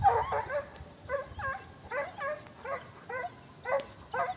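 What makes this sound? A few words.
hunting dog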